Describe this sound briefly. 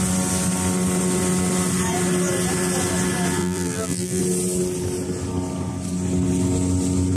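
Speedboat engine running steadily at speed, over the rush of water and wind.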